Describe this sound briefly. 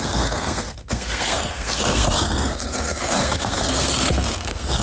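Paper and plastic packaging crinkling and rustling, with small tearing and clicking noises, as an advent calendar compartment is opened and the small chew toy inside is unwrapped.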